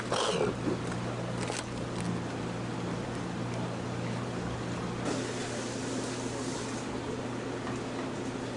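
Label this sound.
plastic wrap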